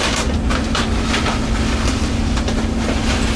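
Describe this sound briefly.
Plastic bag of panko (Japanese bread crumbs) crinkling and rustling in irregular crackles as the crumbs are shaken out of it into a mixing bowl of cut potatoes.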